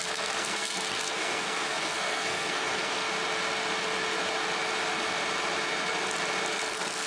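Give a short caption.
Hoover WindTunnel self-propelled bagless upright vacuum (model U6630) running steadily with a constant whine, drawing through its hose while the hand tool sucks debris off carpet.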